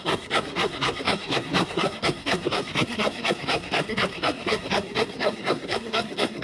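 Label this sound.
hand tool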